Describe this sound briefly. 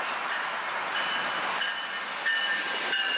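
GO Transit diesel locomotive and bilevel double-deck coaches rolling past close by: a steady rushing rail noise.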